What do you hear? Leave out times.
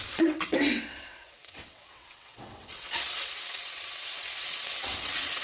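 Onions and chillies dropped into hot oil with fenugreek seeds in a wok, sizzling steadily as they fry.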